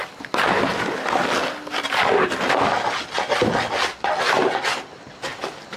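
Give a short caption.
Building work with hand tools: frequent irregular knocks and scraping, going on without a break.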